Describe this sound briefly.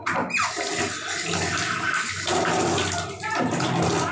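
Water running from a tap into a steel sink while hands rinse and wash under the stream.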